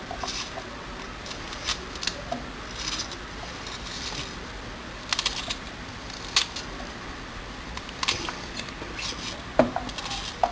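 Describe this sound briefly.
Kitchen knife cutting an onion held in the hand.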